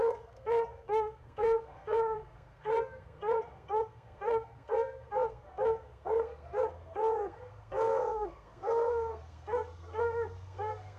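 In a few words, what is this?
dog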